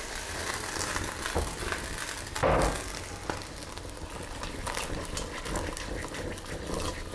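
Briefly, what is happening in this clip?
Pigeons and lardons sizzling and crackling in hot fat in a cast-iron casserole while an Armagnac flambé burns off.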